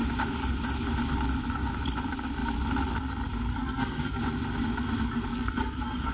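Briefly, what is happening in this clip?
Steady wind and road noise with a car engine running, picked up by a camera on the hood of a car driving at road speed.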